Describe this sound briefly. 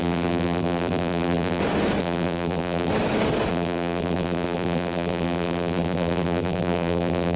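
Onboard sound of a small-displacement race car's engine at full throttle, its pitch climbing slowly as the car gains speed along a straight, under heavy wind and road noise.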